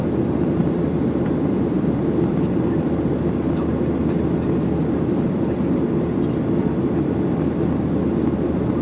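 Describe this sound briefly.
Steady engine and airflow noise heard inside the cabin of a Boeing 737-700 from a window seat over the wing, its CFM56-7B turbofans running at a constant setting. The sound is a deep, even rumble that does not rise or fall.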